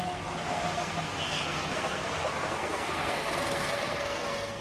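Go-karts running on an outdoor track, heard as a steady engine hum with a thin engine whine that drifts slowly lower in pitch.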